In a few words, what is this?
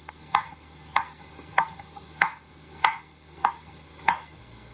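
knife chopping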